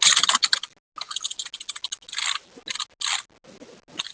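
Computer keyboard typing: a quick run of keystrokes in the first second, then a few faint single key taps.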